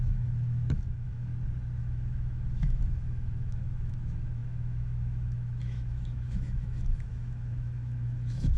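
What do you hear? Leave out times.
A steady low machine hum, with scattered short knocks and taps as a knife trims meat and bone on cardboard.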